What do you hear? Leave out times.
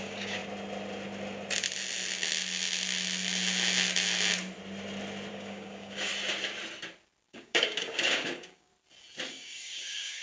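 MIG welder laying short welds on steel.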